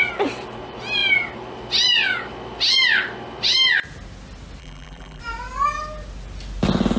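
A kitten mewing over and over: high, short mews that fall in pitch, about one a second. After a break a cat meows lower, and near the end there is a louder, rougher cat call.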